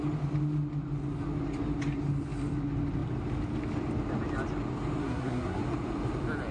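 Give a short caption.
Boeing 747 jet engines and rolling noise heard inside the cabin as the airliner slows on the runway after touchdown, spoilers up: a loud, steady rumble with a few short rattles.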